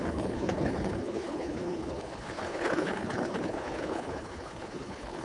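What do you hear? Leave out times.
Longboard wheels rolling over city pavement.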